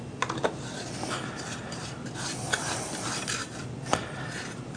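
A 3D-printed nylon grinder housing and a cordless rotary tool being handled, the housing taken off and screwed back on: plastic rubbing and scraping with a few sharp clicks.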